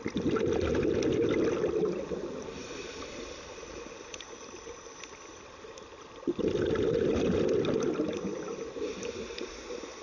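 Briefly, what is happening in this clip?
Scuba diver's exhaled bubbles from a regulator heard underwater.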